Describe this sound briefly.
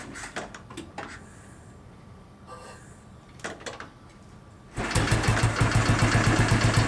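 A few short clatters as the kickstarter of a cold 2001 Royal Enfield Bullet 500 is kicked over.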